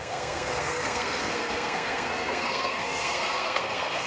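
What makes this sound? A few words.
freight train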